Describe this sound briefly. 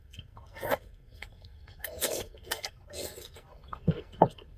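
Close-miked eating sounds of two people eating with chopsticks: chewing and mouth noises in short bursts, with sharp clicks of chopsticks against glass bowls.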